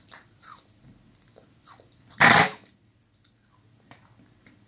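A single loud, short crunch of a Lotus caramelised biscuit about halfway through, with only a few faint small clicks around it.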